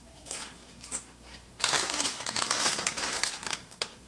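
Shiny plastic snack bag crinkling loudly as it is picked up and handled, for about two seconds starting about two seconds in. A few faint clicks come before it.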